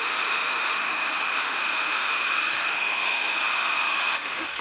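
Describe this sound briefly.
Precision Matthews 1127 metal lathe running under power while the tool takes a turning pass along the bar: a steady cutting hiss with a constant high whine.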